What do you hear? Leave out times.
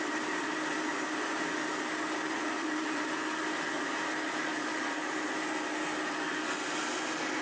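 Vitamix blender running steadily, crushing ice cubes with peeled oranges and sugar into sorbet.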